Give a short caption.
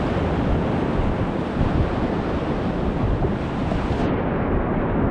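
Whitewater rapids rushing in a steady loud wash, with wind buffeting the microphone of a life-vest-mounted camera.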